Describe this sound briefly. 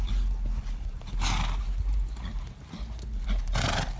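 Hoofbeats of a palomino Paint gelding loping on the soft dirt of an arena.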